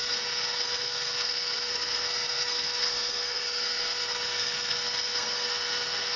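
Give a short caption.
CNC router spindle whining steadily at high speed as its cutter counterbores holes for machine screws in an 8 mm metal plate.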